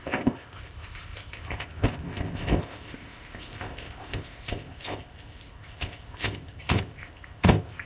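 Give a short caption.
Machete chopping repeatedly into the armored hide of an alligator gar just behind the head.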